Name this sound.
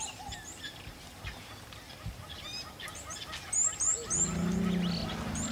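elephant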